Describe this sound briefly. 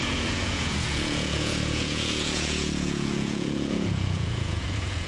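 Roadside traffic: a steady hum of running vehicles.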